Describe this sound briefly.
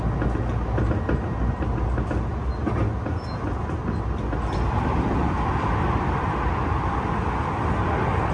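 Tokyu new 5000 series electric train running at speed, heard from inside the driver's cab: a steady rumble of wheels on rails.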